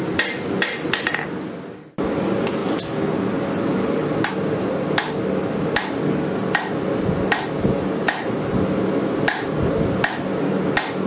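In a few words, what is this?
hammer and anvil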